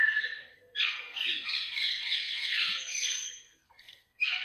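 Small cage birds chirping and chattering in quick runs of high calls, with a short high whistle about three seconds in.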